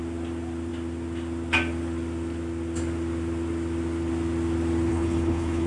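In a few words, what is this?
power drill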